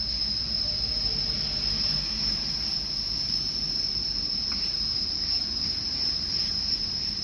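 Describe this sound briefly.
Steady road and engine rumble of a moving car. Over it, cicadas call in long, high, steady drones that glide up as they start and down as they stop.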